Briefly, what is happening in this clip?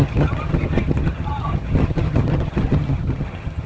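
Typhoon-force wind gusting and buffeting the microphone, with driving rain: a loud, dense rushing noise, heaviest in the low range.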